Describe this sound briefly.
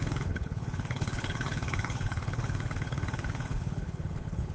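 2023 Royal Enfield Bullet 350's 349 cc single-cylinder engine thumping through its stock exhaust while riding along at a steady pace. The note eases briefly a few times.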